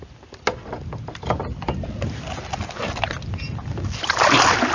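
Scattered light knocks and taps from handling a fish on a measuring board in a small metal boat, with a short rush of noise near the end.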